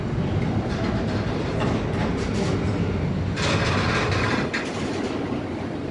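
Freight train wagons loaded with shipping containers rolling past close by: a steady rumble of steel wheels on the rails with clacking over the rail joints. About three and a half seconds in, a louder, harsher rattle lasts about a second.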